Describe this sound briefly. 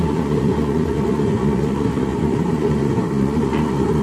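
Hand hammer forging red-hot steel on the anvil of a bench vise.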